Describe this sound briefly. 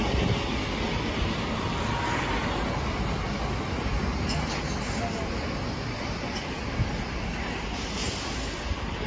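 Street traffic noise.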